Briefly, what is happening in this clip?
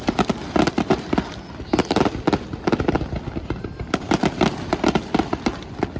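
Fireworks display: a continuous barrage of booms and rapid crackling, coming in dense volleys with brief lulls between them.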